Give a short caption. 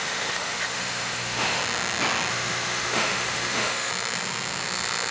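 TIG welding arc on 6061 aluminum, a steady buzzing hiss.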